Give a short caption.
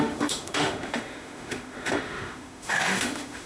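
Irregular plastic clicks and knocks of small parts being handled inside a microwave oven's chassis, as a door interlock switch is pushed into its plastic mount, with a faint steady hum underneath.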